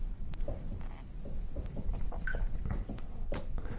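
Watercolour brush working wet paint on paper and in the paint tin: small soft wet dabs and strokes, with a few sharp clicks.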